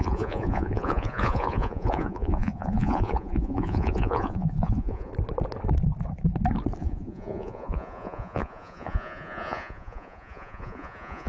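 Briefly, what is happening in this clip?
Seawater sloshing and gurgling around a camera floating at the surface, its microphone dipping in and out of the water, with irregular splashes.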